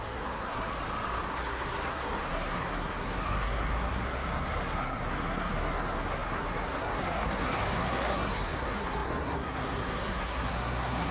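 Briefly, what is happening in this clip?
Road traffic on a town high street: cars and a van driving past, a steady rumble of engines and tyres that swells and fades as each vehicle goes by.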